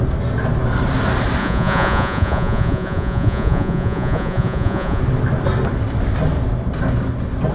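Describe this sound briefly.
A ship pounding through heavy storm seas.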